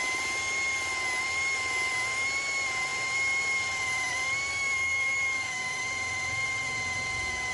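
Hukan 533 21 V cordless drill boring into a block of wood, its motor running under load with a steady whine.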